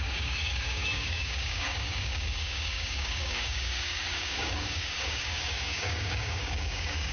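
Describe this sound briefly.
Simulated earthquake on a theme-park ride: a loud, steady low rumble.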